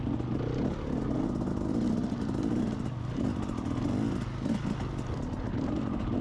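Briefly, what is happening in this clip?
Enduro motorcycle engine running as the bike is ridden, its note rising and falling with the throttle.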